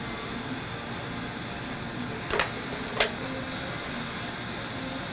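Steady background hiss, broken by two sharp clicks less than a second apart near the middle.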